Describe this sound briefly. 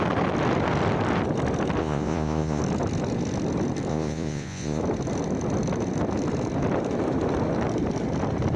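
Wind buffeting the microphone over the steady running of a motorcycle riding along a road.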